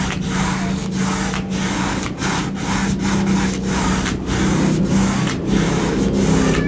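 Nylon flat brush scrubbing acrylic paint back and forth across a canvas, a scratchy rubbing stroke about two to three times a second, over a steady low hum.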